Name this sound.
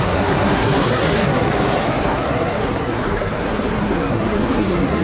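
ocean waves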